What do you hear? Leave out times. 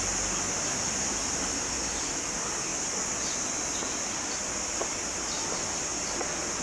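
Outdoor ambience.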